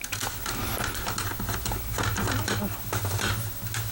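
Small screwdriver turning screws out of a plastic toy's casing: a run of irregular light clicks and ticks, over a low steady hum.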